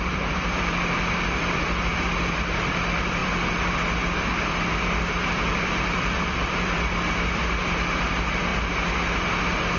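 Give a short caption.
Alpi Pioneer 200 light aircraft's engine and propeller running steadily in level flight: a constant drone with a steady low tone, a fixed higher whine and a rush of wind, heard from a camera mounted under the wing.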